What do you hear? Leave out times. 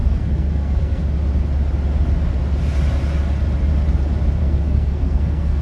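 Truck engine and tyre noise heard inside the cab while cruising on a highway: a steady, low drone.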